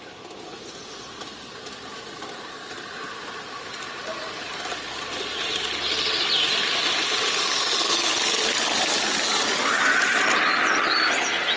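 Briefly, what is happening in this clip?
16mm-scale garden railway train running on 45mm track, wheels rolling over the rails, with birds chirping in the first part.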